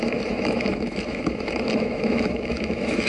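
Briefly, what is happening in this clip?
Dog sled being pulled through deep fresh snow while breaking trail: a steady rushing of runners and paws in the snow.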